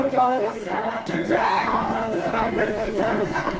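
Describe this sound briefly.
Several people talking and calling out over one another, with no words clear, one man's voice through a handheld microphone among them.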